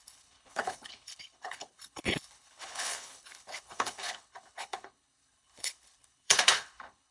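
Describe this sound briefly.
Hands working a car's engine-bay fuse box and its wiring: scattered plastic clicks, rustles and scrapes as tabs are pried and the box and harness are handled.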